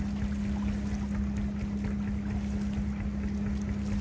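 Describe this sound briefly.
Steady low motor hum, one unbroken tone, under wind noise on the microphone.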